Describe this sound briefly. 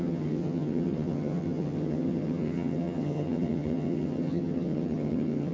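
Air-conditioning unit running with a steady mechanical hum.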